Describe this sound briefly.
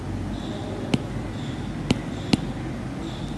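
About six light, sharp taps on a tablet screen, spaced irregularly, over a low steady hum.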